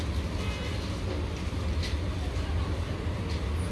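A steady low rumble of background noise, with faint brief rustles of silk fabric as a folded dress piece is handled and unfolded.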